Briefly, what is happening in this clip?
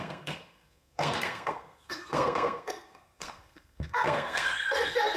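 People laughing in short peals.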